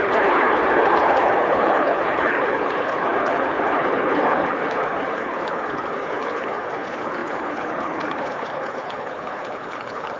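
Airbus A350 jet engines and wheel spray on a wet runway during the landing roll: a steady rushing noise that slowly fades as the airliner slows and draws away.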